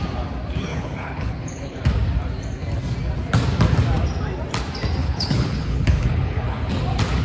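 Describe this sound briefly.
Volleyball hitting practice on a hardwood gym court: repeated sharp smacks of balls being spiked and bouncing on the floor, with short high sneaker squeaks, echoing in a large hall under indistinct players' voices.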